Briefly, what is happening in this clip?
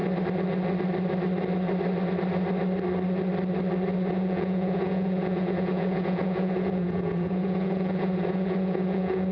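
Brushless motors and propellers of a multirotor in flight, heard through its onboard camera: a steady buzzing hum with a strong low tone.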